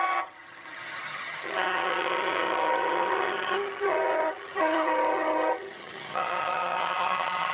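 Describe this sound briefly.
Truck air horns sounding as a convoy of lorries drives past: a string of long, loud blasts one after another, with short gaps and a couple of brief toots in between. Diesel engines and tyres rumble underneath.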